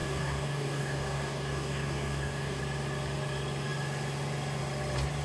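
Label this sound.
skid steer engine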